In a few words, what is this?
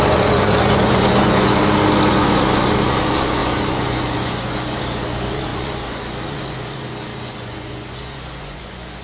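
lawn mower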